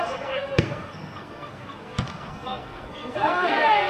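Two thuds of a football being kicked, about a second and a half apart, with players shouting on the pitch and one loud call near the end.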